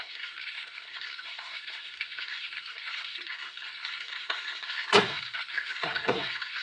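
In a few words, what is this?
frying oil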